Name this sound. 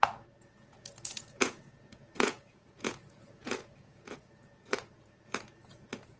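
chalk chewing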